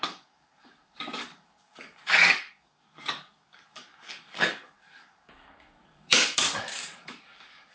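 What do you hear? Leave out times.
Ratchet of a long torque wrench on a car's front hub nut, making a string of short ratcheting strokes with pauses between as the nut is tightened toward 200 Nm.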